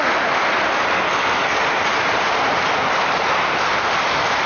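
Steady crowd noise filling a large indoor sports hall, an unbroken wash like continuous applause and chatter. There is a faint high tick about four seconds in.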